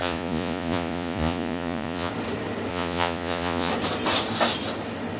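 Aloo paratha frying in a cast-iron pan: a steady sizzle with scattered crackles, and tongs pressing and scraping the paratha against the pan in the second half.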